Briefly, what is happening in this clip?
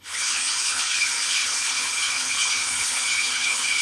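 A rotary power tool spinning a fine-grit sanding disc against floor tile: a steady motor whine with the hiss of the disc.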